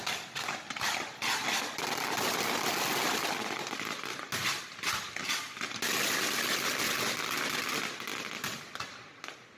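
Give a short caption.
Fireworks display: aerial shells bursting in quick succession, a rapid string of bangs.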